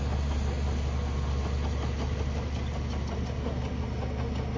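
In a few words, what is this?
bulldozer engine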